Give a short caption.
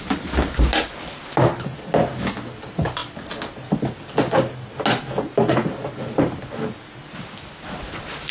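Irregular clicks and knocks, as of things being handled and set down in a small room.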